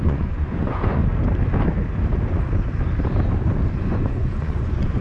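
Wind noise on the microphone of a camera riding on a moving bicycle: a steady low rumble with a hiss above it.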